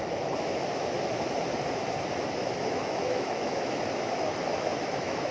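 Small waterfall pouring steadily over rock into a pool, a constant rushing of water.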